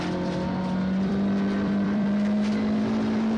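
Rally car engine pulling hard under full throttle, heard from inside the cabin, its revs climbing slowly and steadily in one gear. A couple of short rattles come through from the car on the gravel road.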